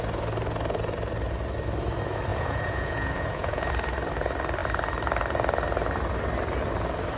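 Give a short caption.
Helicopter flying low overhead, its rotor and turbine engine making a steady loud rumble.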